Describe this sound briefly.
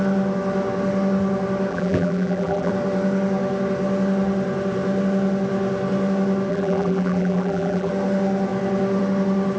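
Steady, unchanging hum of a running motor or machine, with a few faint knocks.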